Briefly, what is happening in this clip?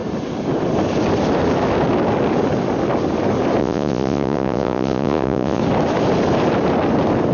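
Steady wind noise on the microphone over small waves washing in at the water's edge, with the engines of jet skis towing inflatable rides offshore.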